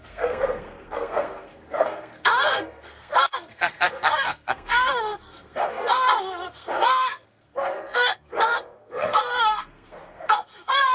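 A dog barking and whining in a string of short calls, many rising and falling in pitch, with brief gaps between them.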